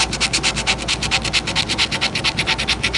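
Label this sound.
scratch-off ticket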